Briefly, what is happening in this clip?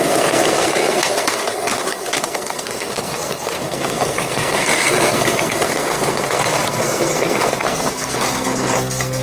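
Skateboard: a few sharp, separate clacks of the board hitting the ground.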